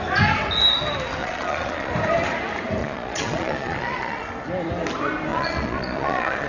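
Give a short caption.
Basketball being dribbled and bounced on a gym court during a game, with many people talking, all echoing in a large hall.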